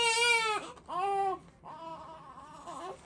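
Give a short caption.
Newborn baby crying hard.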